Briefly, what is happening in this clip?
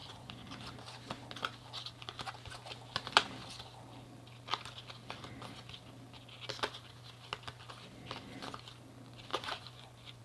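Paper baseball trading cards being flipped through and shuffled by hand: faint, irregular light flicks and rustles of card stock sliding over card stock.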